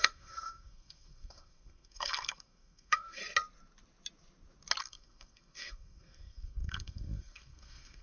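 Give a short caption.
Goats bleating several times, with scattered sharp clicks between the calls.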